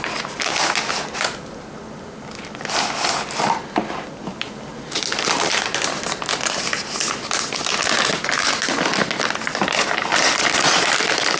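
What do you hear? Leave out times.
Wet plastic flameless-ration-heater bag and cardboard sleeve being handled and crinkled as the heated MRE chicken stew pouch is pulled out.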